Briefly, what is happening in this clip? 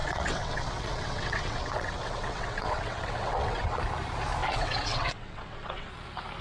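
A motor running with a steady low rumble, with scattered knocks and rattles over it.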